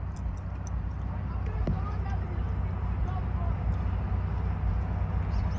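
A car engine idling, heard from inside the cabin as a steady low hum, with one sharp click about two seconds in and faint voices outside.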